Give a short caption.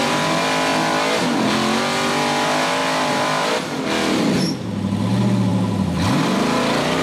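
Off-road buggy's engine revved hard at full throttle again and again.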